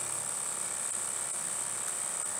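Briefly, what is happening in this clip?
Small model horizontal mill steam engines running on live steam.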